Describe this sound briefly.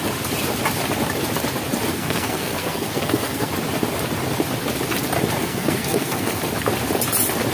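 Fingers squeezing and mixing soaked pakhala rice in a stainless steel bowl of water: irregular soft wet squelches and small clicks, a few sharper ones now and then.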